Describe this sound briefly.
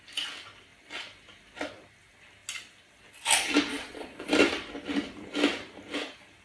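Close-miked chewing of a mouthful of mushroom salad.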